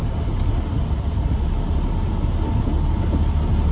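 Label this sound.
truck engine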